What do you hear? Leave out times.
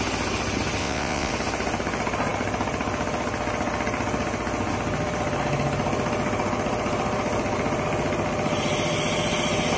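Richpeace CNC large-format sewing machine running and stitching a quilted diamond pattern into a sofa upholstery panel.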